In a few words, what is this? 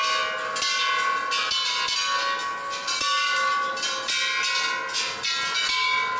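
temple bell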